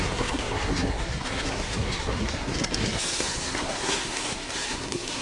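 Wind buffeting the camera microphone over a mountain bike rolling and rattling down a trail covered in dry leaves, with many small clicks and knocks from the bike. The heavy wind rumble eases about three seconds in.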